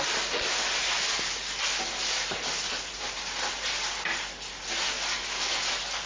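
Thin stream of tap water running and splashing into a kitchen sink, with three sharper splashes or knocks as a kitten noses and paws at the stream.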